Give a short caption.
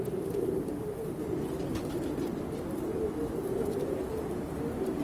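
A flock of Donek pigeons cooing continuously, many birds overlapping into a steady low warbling chorus.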